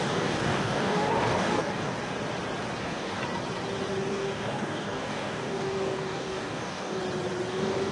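Loader tractor's engine working hard as it pushes a load of chopped corn silage up a bunker pile to pack it. The sound eases a little about one and a half seconds in, and a faint whine comes and goes after that.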